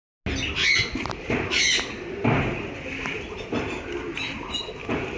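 Short, high bird squawks and chirps over a steady background, with small clicks between them. The sound drops out briefly just after the start.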